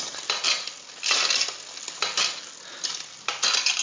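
Bicycle chain running over the chainrings and rear cogs as the crank is turned by hand, coming and going in repeated surges of metallic rattle, while the freshly adjusted front derailleur shifts the chain across the triple chainset's rings.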